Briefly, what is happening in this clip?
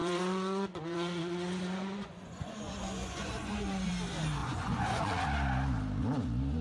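Two rally cars take a tarmac hairpin one after the other. First a Citroën DS3 accelerates hard out of the bend, its engine note climbing steeply, with quick breaks at the gear changes.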